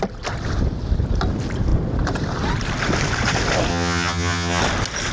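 Wind noise on the microphone, with water splashing and sharp knocks as a musky thrashes in a landing net at the side of the boat; the splashing grows louder about halfway through.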